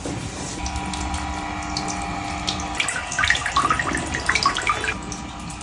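Small jets of water from a floating spray-fountain crab bath toy dripping and splashing back into the bathwater, growing busier about two and a half seconds in, with a soft thump near the end.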